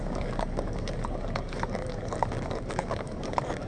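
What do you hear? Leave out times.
Horse hooves clip-clopping on a paved street at a walk.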